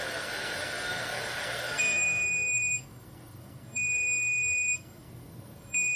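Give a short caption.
LEEL ozone CPAP cleaner finishing its cleaning cycle: its air pump runs.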